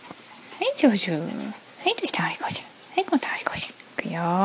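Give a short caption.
Toy poodles whining excitedly in play, with short pitched sounds sliding down in pitch and a few brief squeaks, among a woman's drawn-out calls to them.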